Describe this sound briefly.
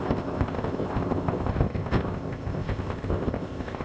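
Wind buffeting the microphone over surf washing onto a pebble beach, a steady rushing noise with many small crackles.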